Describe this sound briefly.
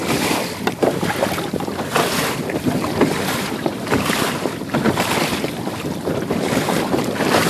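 Wind buffeting the microphone over the rush of water along the hull of a Laser sailing dinghy under sail, with many sharp slaps and splashes as the hull meets waves.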